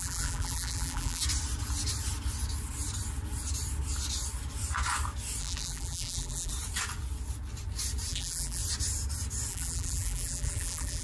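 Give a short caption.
Wet/dry sandpaper rubbing steadily on a boat hull's clear-coated metal-flake paint: wet sanding to cut back heavy oxidation and earlier sanding scratches. The rubbing is faint over a low steady rumble, with a few light knocks.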